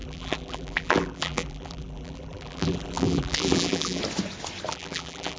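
Hands massaging bare skin: irregular slaps and taps, with a louder rubbing swish about three and a half seconds in.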